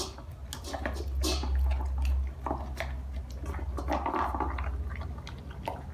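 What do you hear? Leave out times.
Large dog chewing dry kibble from a metal bowl: irregular crunches, loud at times, with pauses between mouthfuls.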